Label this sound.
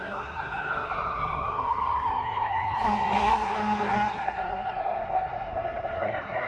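siren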